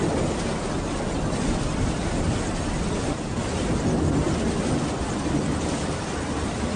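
A thunderstorm: steady rain with low rolling thunder that swells at the start and again around four and a half seconds in.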